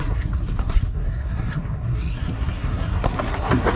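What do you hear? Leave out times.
Wind rumbling on the microphone at the seashore, with a few faint clicks and knocks.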